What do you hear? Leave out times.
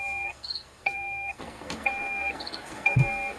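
iRobot Roomba 530 robot vacuum: a short rising tone.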